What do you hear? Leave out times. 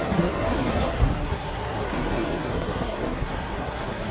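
Small surf waves breaking and washing up the shore.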